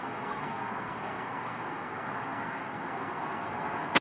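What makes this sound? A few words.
shotgun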